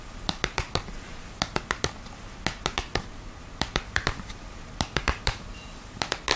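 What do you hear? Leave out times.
Fingernails tapping and clicking on a small cardboard box of chalk, in quick clusters of sharp clicks with short pauses between them.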